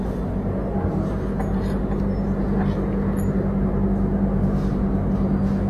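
Room tone: a steady low electrical hum over a faint background hiss, with a few soft ticks.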